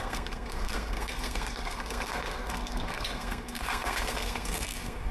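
Clear plastic wrapping crinkling and crackling as fingers peel it off a small plastic Shopkins blind basket, with a couple of sharper clicks about four seconds in.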